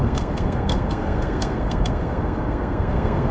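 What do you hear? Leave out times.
Steady low rumble of city street traffic and tyres on pavement heard from a moving bicycle.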